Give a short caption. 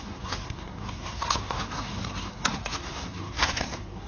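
Rustling and a few scattered light clicks as a wristwatch on a fabric strap is handled and lifted off its box pillow, over a low steady hum.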